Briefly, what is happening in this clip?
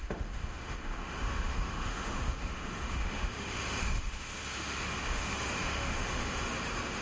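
SHACMAN dump truck's diesel engine running steadily.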